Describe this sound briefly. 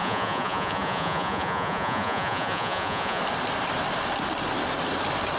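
OO-gauge model train running on the layout's track: a steady rolling hiss with rapid, irregular clicks from the metal wheels over the rail joints.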